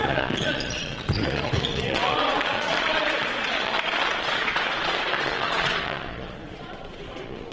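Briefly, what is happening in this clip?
Futsal game sounds in a sports hall: players' shouts and voices mixed with repeated thuds of the ball being kicked and bouncing on the hard court floor.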